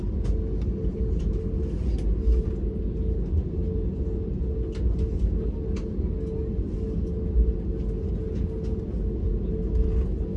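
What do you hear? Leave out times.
Airbus A320neo passenger cabin noise: a steady low rumble with a constant hum over it, and a few faint clicks.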